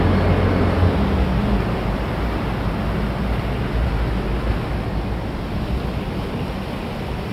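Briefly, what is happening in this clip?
Steady splashing of a plaza fountain's water jets.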